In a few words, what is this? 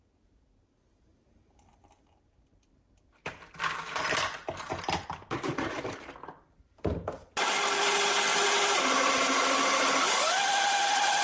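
electric motor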